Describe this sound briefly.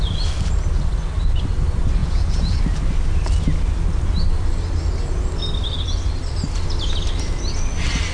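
Outdoor field ambience: birds chirping now and then over a steady low rumble.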